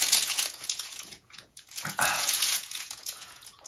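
Paper fast-food wrapper crinkling as a burrito is handled and pulled from it, with a second short rustle a couple of seconds in, along with the mouth sounds of chewing a bite.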